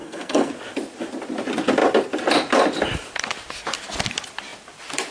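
Irregular clicks, knocks and light rattles as cables are unplugged from the back of a Macintosh IIci and the case and cords are handled, a few of the knocks with a dull thud.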